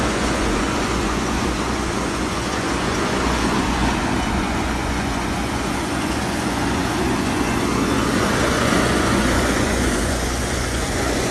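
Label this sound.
tractor thresher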